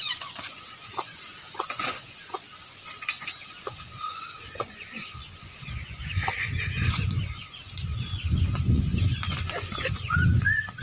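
Chickens clucking, with a few quick bird chirps at the start and a low rumbling noise through the second half.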